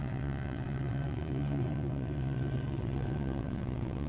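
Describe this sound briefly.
Police helicopter circling overhead.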